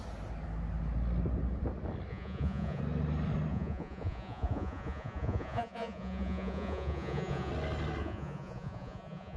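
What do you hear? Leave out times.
Heavy diesel trucks passing one after another, their engines pulling through the gears and swelling and fading as they go by, with a truck horn sounding.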